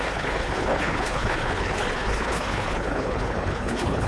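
Steady street traffic noise with a vehicle engine running, with a couple of light clicks.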